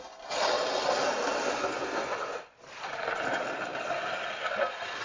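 Magnesium bull float sliding over freshly poured wet concrete in two long scraping strokes, with a short break about two and a half seconds in: a floating pass over the fresh slab.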